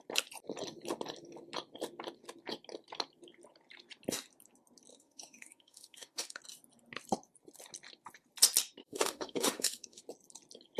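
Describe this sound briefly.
Close-miked chewing and biting of a fried chicken wing: wet mouth sounds and lip smacks with sharp crunches at irregular intervals.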